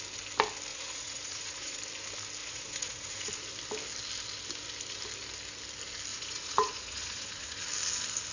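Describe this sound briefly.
Marinated meat and onions sizzling in oil in a clay tagine over the heat, a steady hiss. A wooden spoon knocks lightly against the clay a handful of times as the onions are pushed under the meat.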